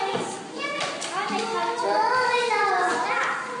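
Young children's voices: a child answering quietly, with other children murmuring.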